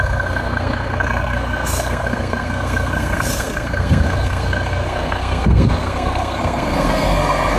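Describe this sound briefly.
Fire engine leaving the station.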